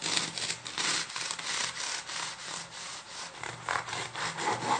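Knife sawing down through the crisp baked topping crust of a Mexican coffee bun, with repeated scraping, crunching strokes as the blade works back and forth into the bread.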